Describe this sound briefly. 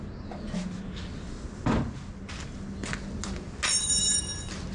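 Water sloshing and dripping as a car's alloy wheel is washed by hand from a metal bucket, with a few sharp knocks.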